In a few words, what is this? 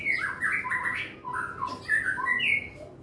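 bird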